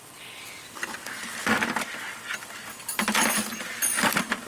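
Metal camp cooking gear clinking and rattling as it is handled, in three short clattering bursts about two, four and nearly four and a half seconds in.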